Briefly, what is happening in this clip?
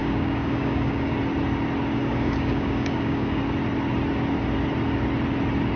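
Steady mechanical room hum with a constant low drone.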